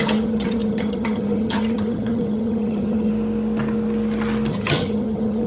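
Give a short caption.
Small, scattered clicks and taps of makeup being handled.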